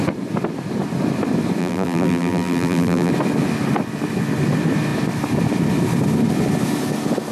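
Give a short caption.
Yamaha outboard motor running steadily at speed under load while towing a water skier, over the rush of the boat's wake. Wind buffets the microphone.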